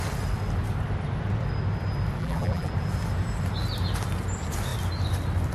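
Outdoor city-park ambience: a steady low rumble with a few short bird chirps about three and a half to four and a half seconds in.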